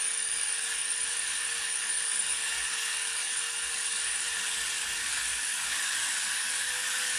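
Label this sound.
magnetic drill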